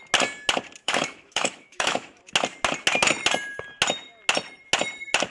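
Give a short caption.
Several handguns firing rapid, overlapping shots at steel plate targets, with many hits ringing the steel.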